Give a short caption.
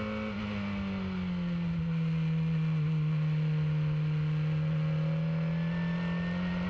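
Formula 2000 open-wheel race car's engine running hard at race speed, heard from an onboard camera with wind rushing past.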